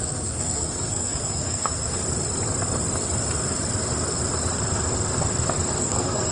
Scenic, Strong City, KS, USA - insect chorus 2 tallgrass prairie preserve
22 September 2018